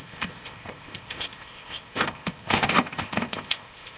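Hands working an airsoft rifle's fittings: a run of clicks and rattles from about two seconds in, loudest near three seconds, then two sharp clicks near the end, as the scope is taken off the top rail.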